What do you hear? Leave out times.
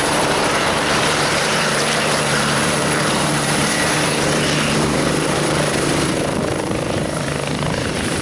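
Kawasaki BK117 twin-turbine medical helicopter descending to land close by: a loud, steady clatter of rotor blades over turbine whine.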